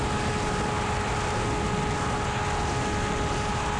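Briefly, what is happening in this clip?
Model airplane's motor and propeller running at a steady, unchanging pitch, heard from a camera mounted on the plane in flight, with wind rushing over the microphone.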